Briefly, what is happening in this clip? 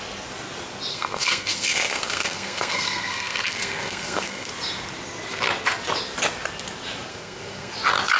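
Pages of a thick photobook being turned by hand.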